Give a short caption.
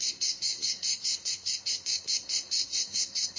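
Cicadas singing.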